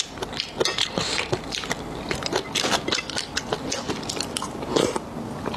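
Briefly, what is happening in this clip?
Close-miked chewing of raw soy-sauce-marinated tiger shrimp.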